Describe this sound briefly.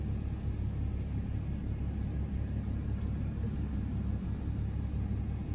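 GolAZ-AKA-5225 city bus running, heard from inside the cabin: a steady low engine and road rumble.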